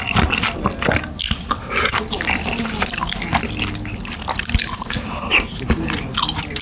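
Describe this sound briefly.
Close-miked chewing with many sharp crunches, as pieces of crispy glutinous-rice tangsuyuk (sweet and sour pork) are bitten and chewed.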